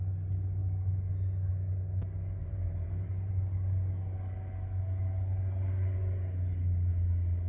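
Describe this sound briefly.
Steady low rumble of road traffic.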